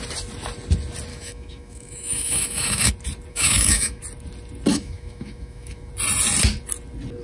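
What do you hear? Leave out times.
Woven exhaust heat wrap being wound by gloved hands around a stainless steel turbo manifold: irregular rustling and scraping of the fabric against the pipes.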